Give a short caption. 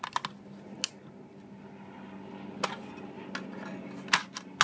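Sharp metal and plastic clicks and rattles of an AR-15 magazine being handled at the magwell: seated, released by pressing the bullet button with the tool mounted on the magazine, and pulled out.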